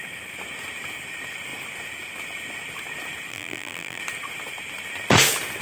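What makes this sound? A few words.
gunshot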